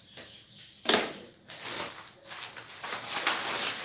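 Plastic packet of dog chew sticks rustling and crinkling in the hands, with a sharp click about a second in and a longer stretch of crinkling near the end.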